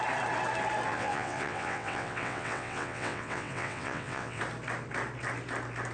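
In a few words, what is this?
applause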